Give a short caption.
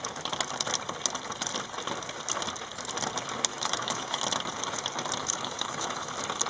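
Soft hail falling steadily onto roofs: a dense, even shower of many small ticks.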